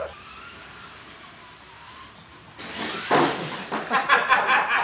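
Radio-controlled monster trucks driving: a quiet hiss at first, then about three seconds in a sudden loud rush of motor and tyre noise that pulses several times a second.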